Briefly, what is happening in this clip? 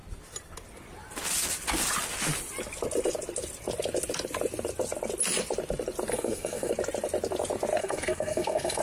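Engine coolant trickling and running out of the opened thermostat housing of a VW Golf 5 BKD diesel engine as the thermostat comes out.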